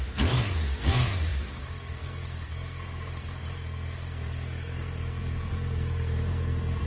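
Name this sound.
motorcycle engine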